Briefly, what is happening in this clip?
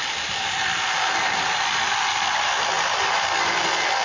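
Model train headed by two HAG Re 4/4 electric locomotives running past, a steady whir of the motors with the rattle of wheels on the track.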